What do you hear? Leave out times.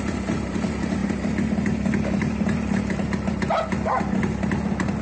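Jawa 350 TS (type 638) two-stroke parallel-twin motorcycle engine being kick-started.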